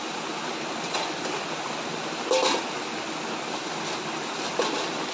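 Steady rush of a shallow river flowing over rocks, with a sharp knock about two seconds in and a smaller one near the end.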